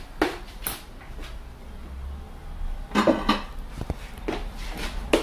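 A few scattered light knocks and clicks of kitchen handling, with a small cluster of them about three seconds in.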